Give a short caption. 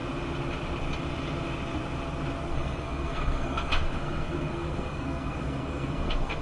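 Cat 308CR mini excavator running under load, heard from inside the cab: a steady diesel rumble with a thin steady whine above it, and a few clanks as the bucket and boom work.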